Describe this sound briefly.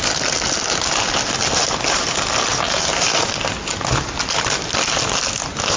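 Plastic courier mailer pouch being pulled open and crumpled by hand: continuous crinkling with many sharp crackles.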